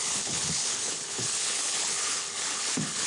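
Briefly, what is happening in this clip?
Plastic bag rustling and crinkling as it is handled around a plastic food container, with a few light knocks.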